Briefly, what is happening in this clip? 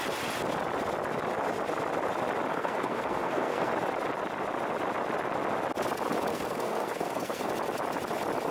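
Jeep TJ 4.0-litre inline-six idling steadily, heard close up in the engine bay, with a rapid even ticking.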